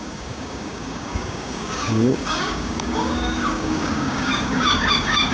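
Birds calling, with a fast repeated chattering call that grows louder over the last second or so.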